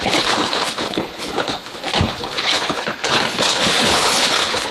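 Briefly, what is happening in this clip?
Cardboard LEGO set box being opened by hand: a few sharp snaps and cracks as the flaps and tabs give, among continuous rustling and tearing of cardboard.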